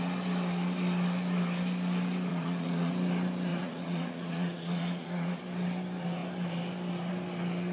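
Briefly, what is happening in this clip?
A competition pulling tractor's engine at full throttle, dragging the weight sled down the track.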